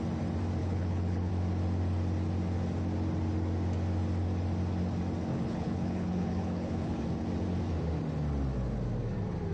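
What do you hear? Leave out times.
Zero-turn mower with a grass-collection blower running.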